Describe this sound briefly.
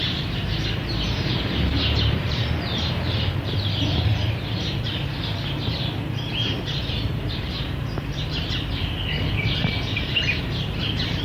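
Many small birds chirping busily and without a break, over a low rumble.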